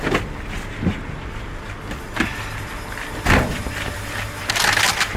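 Clunks of things handled in a car's open boot while a long gun is taken out, the loudest a heavy thud about three seconds in, then a quick pair of sharp clacks about four and a half seconds in as the gun is handled.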